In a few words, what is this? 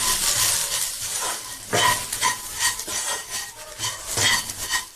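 spatula stirring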